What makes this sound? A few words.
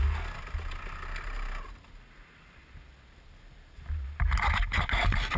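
dirt bike engine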